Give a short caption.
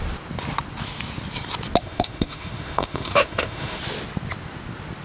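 Small camp kitchen items being handled and set down on rock: light clicks and knocks of small metal tins, a wooden spoon and a wooden kuksa cup.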